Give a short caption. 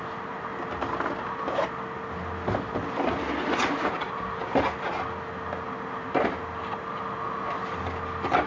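Cardboard motherboard box being handled and opened, with scattered rustles and knocks of cardboard and paper.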